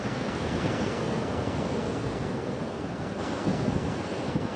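Rough storm sea breaking heavily in continuous surf, with strong wind buffeting the microphone.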